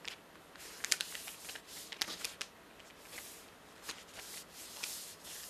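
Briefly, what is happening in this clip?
A large sheet of wrapping paper rustling and crinkling as it is folded and smoothed flat by hand on a table, with scattered light crackles.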